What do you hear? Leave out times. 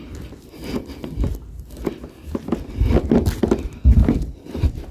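Footsteps on a paved road, mixed with close rustling and knocks from the phone being handled while walking. The sounds come irregularly rather than in a steady rhythm.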